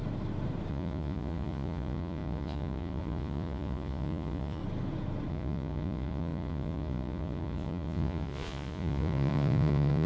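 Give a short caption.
Diesel engine of a Mercedes-Benz O530 Citaro G articulated bus heard from inside the bus, running at a steady idle.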